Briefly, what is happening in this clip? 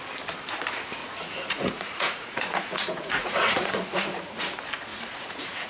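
Week-old Gordon setter puppies suckling at their mother, a string of short, sharp suckling noises.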